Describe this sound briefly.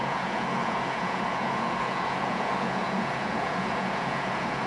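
Train running steadily at speed, a continuous even rumble heard from the driver's cab.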